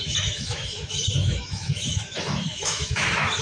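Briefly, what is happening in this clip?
Budgerigars in a nest box.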